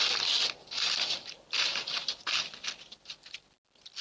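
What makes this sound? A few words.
deer footsteps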